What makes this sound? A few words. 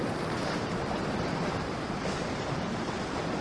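surf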